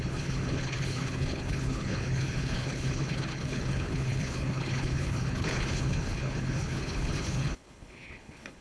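Small motorboat's engine running steadily under way, with wind and water rush over it. It cuts off suddenly about seven and a half seconds in, leaving only faint small noises.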